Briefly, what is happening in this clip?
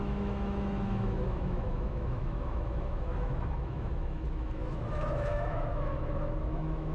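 Track car's engine under load, heard from inside the cabin, with tyre and wind noise.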